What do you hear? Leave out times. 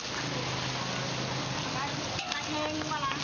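Food frying in a hot pan, with a steady sizzle.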